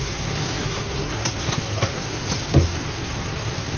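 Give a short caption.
Metal spatula stirring raw chicken pieces and masala in a steel kadai, with several clinks and one louder knock of the spatula against the pan, over the steady hiss of frying on a gas flame.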